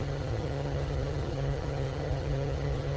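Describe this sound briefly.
Boat's engine-room machinery running steadily: a loud, unbroken drone with a strong low hum and a steady mid-pitched tone over it.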